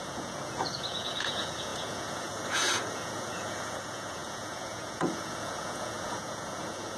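Handheld gas torch burning with a steady low hiss while heating a copper pipe joint for soldering. A few light clicks and a brief louder rustle about three seconds in break the hiss.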